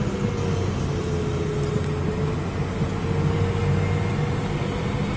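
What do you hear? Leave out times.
Opel Kadett C driving downhill on a narrow, bumpy road, heard from inside the cabin: a steady engine hum and road noise, with a faint whine that dips slightly in pitch and rises again.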